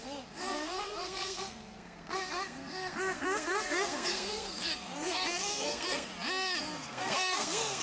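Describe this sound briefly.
Several radio-controlled cars racing on a dirt track, their small motors revving up and down over and over in quick rising and falling whines that overlap.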